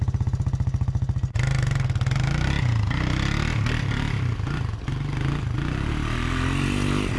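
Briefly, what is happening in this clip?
Honda ATC 200X three-wheeler's single-cylinder four-stroke engine revving up and down as it is ridden under load through deep snow. The sound breaks off abruptly and changes a few times.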